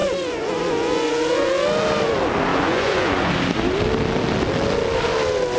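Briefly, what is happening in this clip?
Five-inch FPV quadcopter's DYS 2306 2500KV brushless motors and propellers whining.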